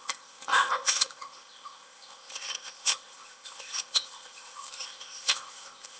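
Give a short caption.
Hand sheep shears snipping through a sheep's fleece.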